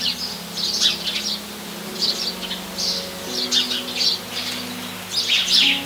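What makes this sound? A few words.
birds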